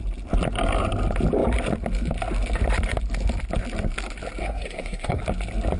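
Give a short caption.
Underwater sound picked up by a diver's camera: a steady low, muffled water rumble with many sharp, irregular clicks and knocks scattered throughout.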